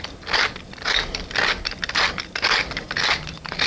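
Pepper mill being twisted, grinding black pepper in a steady run of short grinding bursts, about two a second.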